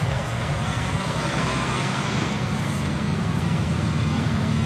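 Road vehicle engine running steadily with road noise, heard from inside the cab while driving.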